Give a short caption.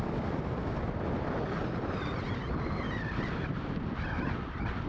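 Wind buffeting the microphone of a moving camera, a steady low rushing mixed with road and tyre noise.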